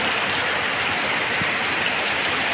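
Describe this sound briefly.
Heavy rain falling steadily on a paved lane and foliage, an even hiss at a constant level.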